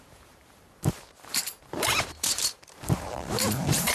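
A quick series of sharp clicks and short swishes, about six of them, starting about a second in after a quiet moment.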